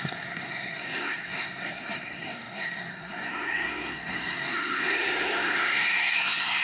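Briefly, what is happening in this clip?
Small carbureted nitro engine of a Redcat Aftershock 3.5 RC truck revving up and down as it drifts and spins on ice, its high whine rising and falling with the throttle. It grows louder as the truck comes close and fades as it drives away.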